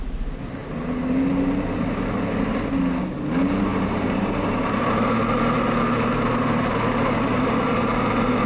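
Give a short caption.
Personal watercraft engine and jet pump powering a Flyboard through its hose.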